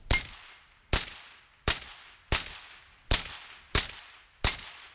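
Seven rapid semi-automatic shots from a Ruger 10/22 .22 Long Rifle rifle, evenly spaced a little under a second apart, each followed by a short echo. A faint ring of steel target plates follows some of the shots.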